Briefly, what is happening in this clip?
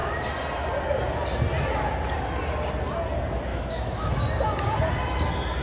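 Volleyball rally in a large echoing gym: the ball being struck with sharp smacks, sneakers squeaking briefly on the hardwood floor, and players calling out over background chatter.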